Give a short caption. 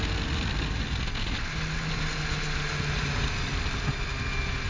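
Open-wheel Skip Barber formula race car's engine running hard at speed, heard from the open cockpit with a heavy rush of wind noise.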